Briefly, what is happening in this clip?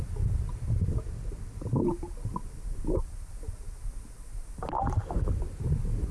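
Scuba diver's regulator breathing heard through an underwater camera housing: a steady low rumble with bursts of gurgling exhaled bubbles.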